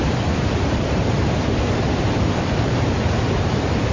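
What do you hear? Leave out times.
Steady rush of flowing water, an even noise.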